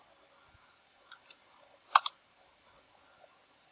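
Four faint, sharp clicks from a computer keyboard and mouse, two about one and a half seconds in and the loudest pair close together just after two seconds, as a terminal command is entered and run.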